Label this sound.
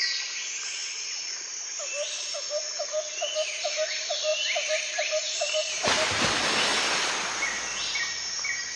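bird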